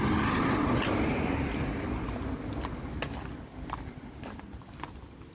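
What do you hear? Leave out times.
Outdoor street ambience while walking: footsteps on pavement, a steady low rumble and faint voices of people nearby.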